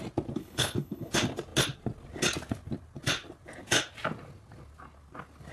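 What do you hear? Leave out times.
Side cutters snipping off the protruding ends of metal plastic-repair staples.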